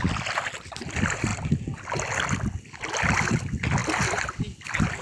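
Shallow lake water sloshing and splashing around a person's legs as he wades, one surge after another with each step.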